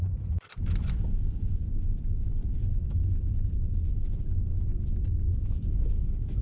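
Wind buffeting the microphone outdoors: a steady low rumble, broken by a brief dip and a couple of clicks about a second in.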